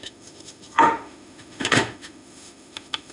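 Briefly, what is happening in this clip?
Hands handling espresso gear: scattered clicks and clatter of the plastic dosing cup and portafilter.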